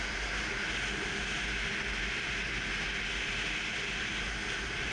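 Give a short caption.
Snowmobile engine running steadily at cruising speed, heard from the rider's position, with a continuous rush of wind over the microphone.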